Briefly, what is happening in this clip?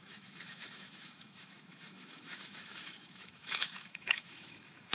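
Rustling and scraping of a gloved hand digging through dry grass, roots and loose soil in a dig hole.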